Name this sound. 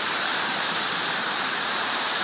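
rain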